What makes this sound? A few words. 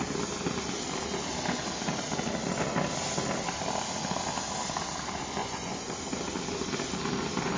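welding torch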